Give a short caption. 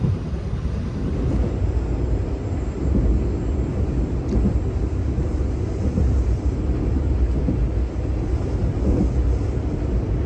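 Passenger train running along the line, heard from on board: a steady low rumble of wheels on rails.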